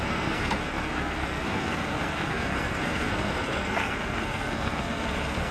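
Heavy wrecker tow truck's diesel engine running steadily while it tows a lorry with its front end lifted.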